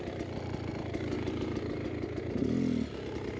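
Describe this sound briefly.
Beta X Trainer 300 two-stroke dirt bike engine revved in repeated short bursts, its pitch rising and falling, under load on a steep climb through brush and deadfall.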